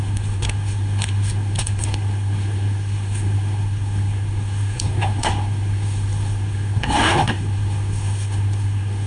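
Scissors trimming the excess fabric from around a hand-embroidered fabric heart: scattered faint snips and clicks, one sharper click a little past the middle and a short rustle of fabric soon after.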